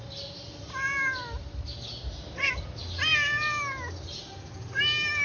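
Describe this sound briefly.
Domestic cat meowing over and over.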